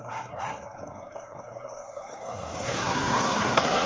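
Low, quiet rumble inside a moving truck's cab, with a few short high beeps early on. Then an SUV drives close past on the road, its engine and tyre noise rising to a loud rush.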